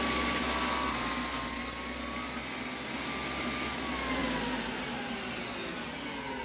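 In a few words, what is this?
table saw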